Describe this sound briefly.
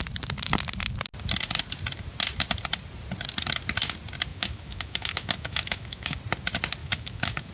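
Wood campfire crackling, with many sharp, irregular snaps and pops.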